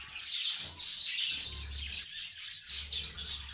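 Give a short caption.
Albino budgerigar chattering: a fast, continuous stream of scratchy chirps and squawks.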